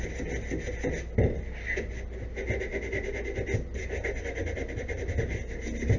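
Sandpaper rubbed by hand in quick back-and-forth strokes on the plastic shell of a TRS-80 Model III computer case, with a single knock about a second in.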